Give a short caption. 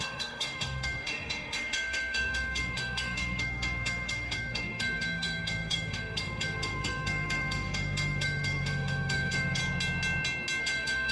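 Western Cullen Hayes mechanical crossing bell ringing with rapid, even strikes while the level crossing signals are active. Underneath, the low sound of an approaching diesel locomotive comes and goes.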